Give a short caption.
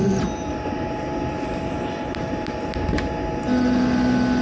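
Onefinity CNC's Z-axis stepper motor jogging the router bit down toward the probe block.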